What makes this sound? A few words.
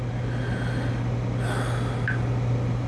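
hum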